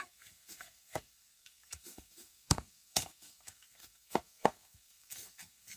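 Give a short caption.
Irregular chopping.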